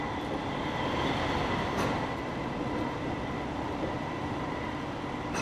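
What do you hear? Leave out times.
Inside a Gyeonggang Line electric commuter train car under way: a steady running rumble with a constant hum and whine, broken by a few sharp ticks and knocks.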